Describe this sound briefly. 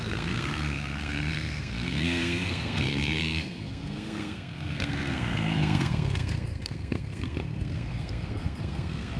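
Motocross dirt-bike engines revving hard, their pitch rising and falling again and again with throttle and gear changes.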